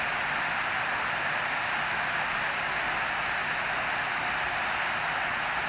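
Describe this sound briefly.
Steady rush of flowing water below a dam, an even hiss with no breaks or changes.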